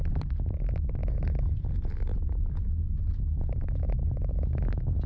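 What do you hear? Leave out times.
A vehicle driving on a gravel road, heard from inside the cabin: a steady low rumble of tyres and engine, with many small irregular clicks and crackles of gravel under the tyres.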